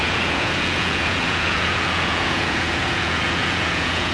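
Cessna 177RG Cardinal in flight, its four-cylinder Lycoming engine and propeller giving a steady drone mixed with rushing airflow noise, with no change in pitch or level.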